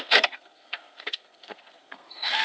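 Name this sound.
cordless drill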